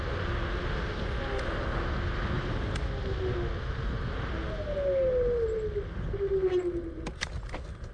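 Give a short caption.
Wind rushing over the microphone and road rumble while riding a Kugoo G-Booster electric scooter.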